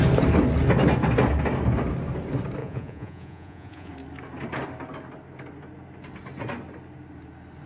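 Kato crawler excavator's diesel engine running loud while its bucket scrapes and pushes wet mud, with a dense crackle of mud and clods. About two and a half seconds in it drops to a much fainter engine sound with scattered sharp crackles.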